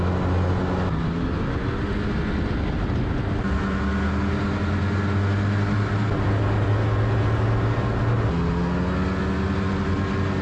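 Snowmobile engine running under way, its pitch holding for stretches and shifting up and down with the throttle, then falling near the end as the machine slows.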